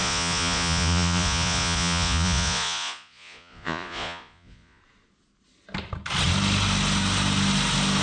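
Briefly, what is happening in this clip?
Power drill boring out the keyhole slot of a cabinet's metal hanging bracket, clearing the wood behind it so the wall hook will fit.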